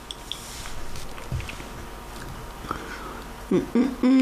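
Soft rustling and handling noises, loudest about a second in, then a woman's short vocal sounds and a drawn-out, level hesitation sound ('euh') near the end.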